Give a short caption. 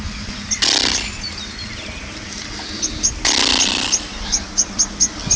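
Open-air pasture ambience: a small bird gives a quick series of short high chirps over a steady low rumble.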